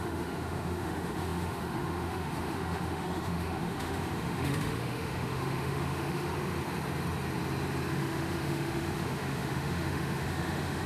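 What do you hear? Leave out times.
Kubota rice combine harvester running steadily as it cuts rice, its diesel engine giving a continuous heavy hum.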